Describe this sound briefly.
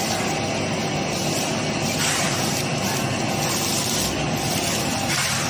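Steady workshop background noise.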